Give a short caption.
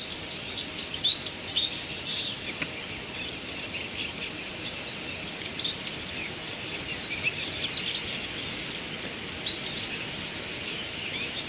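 Steady high-pitched insect drone, crickets or cicadas, with many short bird chirps scattered throughout.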